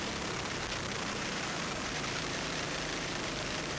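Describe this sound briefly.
Go-kart engine running hard throughout at racing revs, heard from the driver's seat, its pitch wavering up and down with the throttle, over a constant hiss of wind and tyre noise.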